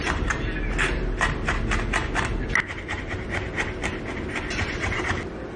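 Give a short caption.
Kitchen knife mincing garlic on a wooden cutting board: a few sharp chops.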